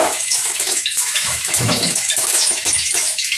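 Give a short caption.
Cooking oil heating in a wok over a gas flame, hissing and crackling and growing slowly louder as it gets hot. A few soft thumps come along the way.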